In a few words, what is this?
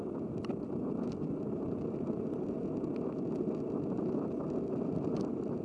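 bicycle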